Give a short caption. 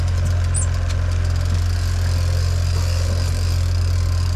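Boat engine running at trolling speed, a steady low hum.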